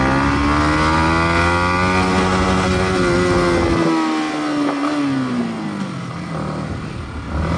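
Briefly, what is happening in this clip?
Yamaha MT-15's single-cylinder motorcycle engine running under way, its pitch rising and falling as the bike speeds up and slows.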